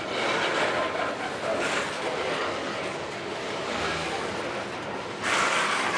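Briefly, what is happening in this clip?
Coal train's freight cars rolling past close by, steel wheels clattering over the rail joints in a steady run of clacks.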